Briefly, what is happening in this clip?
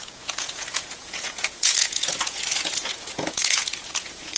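Dry soap curls crackling and snapping as a hand crushes them into flakes.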